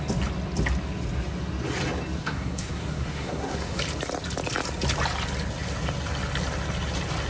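Tap water running and splashing into a stainless-steel bowl of peeled shrimp, with wet squelching and sloshing as hands rub and rinse the shrimp in a starchy slurry. A steady low hum sits underneath.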